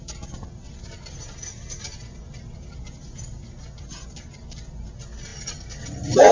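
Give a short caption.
A puppy eating dry kibble from a stainless steel bowl: faint crunching and scattered clicks of food against the metal.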